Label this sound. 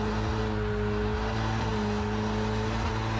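car burnout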